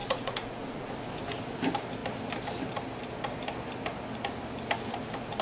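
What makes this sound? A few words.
stylus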